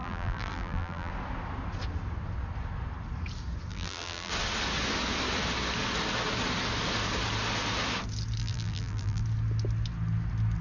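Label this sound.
water spray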